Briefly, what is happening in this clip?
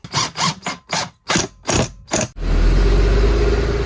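Large diesel bus engine cranking in a run of quick strokes.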